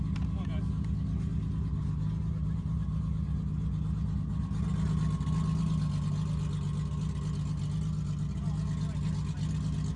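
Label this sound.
car engine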